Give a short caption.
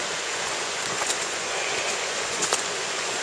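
Stream water rushing, a steady dense hiss with scattered sharp ticks.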